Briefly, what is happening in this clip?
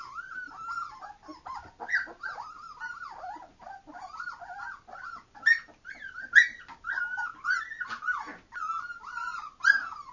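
A litter of three-week-old Entlebucher Mountain Dog puppies being very noisy: many short, high puppy cries overlapping without a break.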